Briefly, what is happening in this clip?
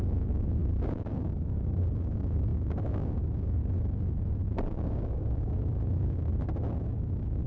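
Very loud, heavy low rumble that stays near full level.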